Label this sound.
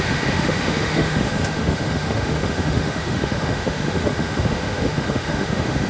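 car engine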